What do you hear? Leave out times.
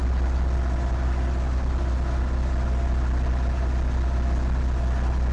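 Zetor 7011 tractor's four-cylinder diesel engine running steadily at low speed while driving, heard from inside the cab as a deep, even hum.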